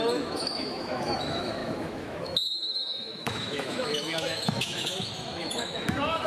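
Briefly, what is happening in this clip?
Basketball dribbled on a hardwood gym floor, with players' and spectators' voices echoing around the gym.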